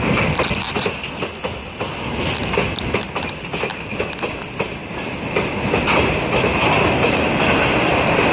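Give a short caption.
Freight train of loaded open wagons rolling past at speed. The wheels give a steady rumble and run of clickety-clack clicks over the rail joints, with a continuous high ringing above.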